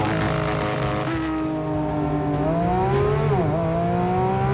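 Porsche 911 GT3 RS's naturally aspirated flat-six accelerating hard from a standing start. Its note climbs steadily, dips at a quick upshift about three and a half seconds in, then climbs again.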